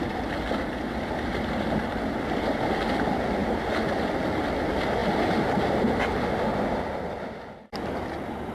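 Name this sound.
wind and water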